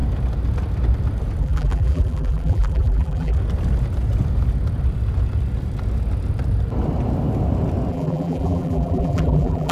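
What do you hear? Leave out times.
Car driving along a road: a steady rumble of engine and tyre noise.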